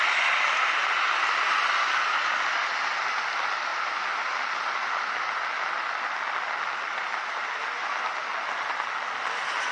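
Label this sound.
rain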